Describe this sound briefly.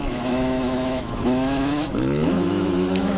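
Dirt bike engine running hard, its pitch climbing and dropping again and again as the throttle is worked.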